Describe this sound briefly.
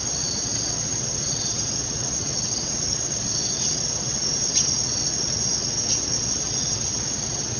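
Insects droning steadily in a high, shrill tone.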